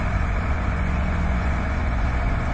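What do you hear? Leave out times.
Sonalika tractor's diesel engine running at a steady, constant speed, a low even drone with no change in pitch or load.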